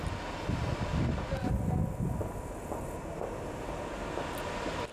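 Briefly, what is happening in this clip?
British Rail Class 86 electric locomotive running slowly into the station.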